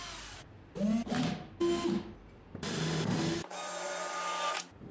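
Cordless drill running in several short bursts that start and stop abruptly: first spinning a scrub brush against a wooden surface, then drilling into a block of wood.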